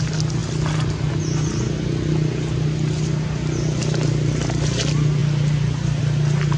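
A steady low mechanical hum, like an idling engine, with scattered small clicks and a couple of faint high chirps.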